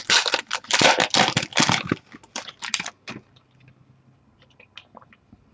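A trading card pack's wrapper crinkling and tearing as it is pulled open by hand. It is a dense crackle for about two seconds, then a few scattered clicks as the cards are handled, dying away about three seconds in.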